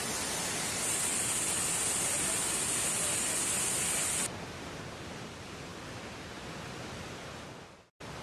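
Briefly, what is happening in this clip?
Water of a waterfall and stream rushing and splashing over rocks: a steady, loud wash of noise.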